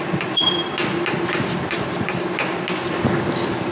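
Chalk writing on a blackboard: a string of faint, irregular sharp taps and scrapes, with a brief high squeak about half a second in.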